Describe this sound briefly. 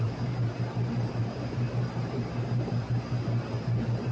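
Packaged air-conditioning unit running with its newly replaced condenser fan motor: a steady low hum under an even rush of air from the condenser fan.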